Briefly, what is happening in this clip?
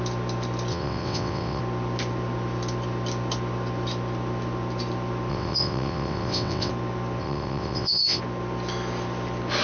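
Small metallic clicks and taps over a steady hum as the nozzle on a hot air rework station is changed for a smaller one.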